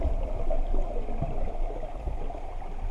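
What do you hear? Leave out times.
Muffled underwater sound picked up by a GoPro inside its waterproof housing.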